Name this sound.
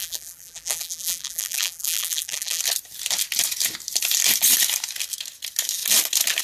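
booster pack wrapper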